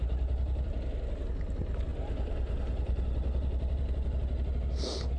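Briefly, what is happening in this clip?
Honda NC750X's parallel-twin engine running steadily while riding, with heavy wind rush over the microphone.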